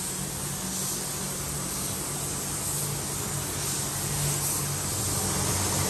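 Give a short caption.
Gravity-feed paint spray gun hissing steadily as it lays a coat of sealer, over a low steady hum.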